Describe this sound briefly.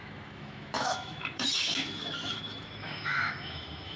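Steel spatula scraping a stainless steel pan and clattering against the serving bowl as cooked beetroot poriyal is scooped out.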